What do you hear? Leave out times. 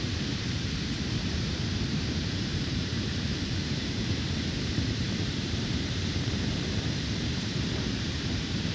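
Heavy rain on a car's windscreen heard from inside the car.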